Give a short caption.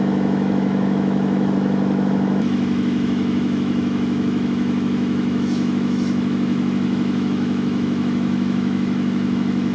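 An engine running steadily at an unchanging pitch, a continuous drone.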